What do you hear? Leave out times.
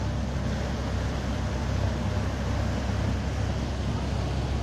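A boat's engine running steadily with a low hum, under the rushing of water churned up in its wake.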